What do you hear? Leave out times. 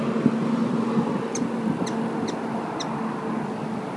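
Hummingbird chipping.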